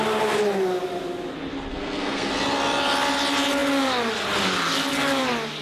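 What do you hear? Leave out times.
Racing cars passing close one after another.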